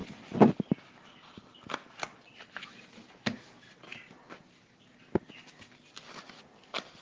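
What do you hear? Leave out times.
A sheet of brown paper being folded and creased by hand: irregular rustling and sharp crackles.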